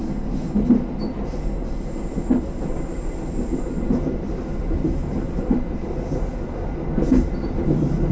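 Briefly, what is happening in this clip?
Argo Semeru passenger train running on the track: a steady rumble of wheels on rail with occasional sharp clacks.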